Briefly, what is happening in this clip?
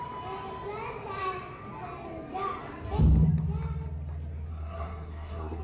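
Children's voices and audience chatter fill a large hall.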